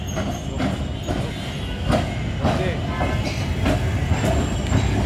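Kolkata tram rolling slowly along street-level rails, with irregular clicks and knocks from its wheels and running gear over a low rumble; voices in the background.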